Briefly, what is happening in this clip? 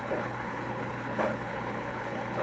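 Handheld gas torch burning steadily with a constant hissing roar of its flame, broken by a few short, irregular clicks.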